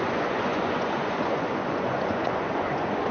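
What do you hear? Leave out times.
Shallow river water rushing over a rocky riffle, a steady rushing noise.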